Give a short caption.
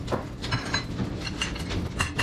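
Metal parts and tools clinking and knocking as a ball-lift wheel assembly is handled.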